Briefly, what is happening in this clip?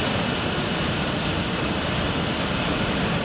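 Panavia Tornado's twin Turbo-Union RB199 turbofan engines running on the ground: a loud, steady jet noise with a constant high-pitched turbine whine over it.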